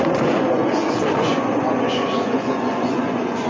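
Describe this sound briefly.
City bus cabin noise while the bus drives: engine and drivetrain running with whining tones that shift in pitch, over tyre and road noise and scattered rattles and clicks from the body.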